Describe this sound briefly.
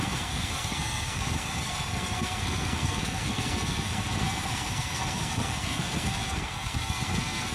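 Wind rushing over the microphone on a fast road-bike descent, with road noise: a steady, gusty rush, heaviest in the low end, that never lets up.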